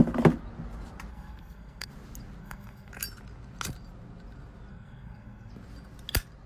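Handling noise: about half a dozen short clicks and light metallic clinks, the loudest pair just under half a second in, the rest scattered and fainter.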